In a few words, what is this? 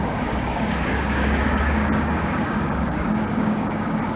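background hum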